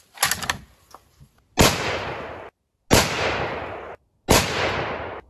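Four unsuppressed shots from a 7mm Remington Magnum bolt-action rifle, about a second and a half apart. Each sharp report is followed by an echo that dies away over about a second.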